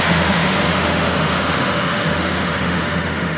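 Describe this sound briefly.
Diesel engine and tracks of a Gehl RT-series compact track loader running steadily as it drives away, growing gradually fainter.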